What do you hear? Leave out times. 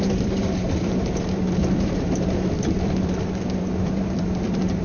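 Lifted Jeep Wrangler YJ driving slowly over a rough, stony lane, heard from inside the cab: a steady engine drone with constant rattles and knocks from the body and the stones under the tyres.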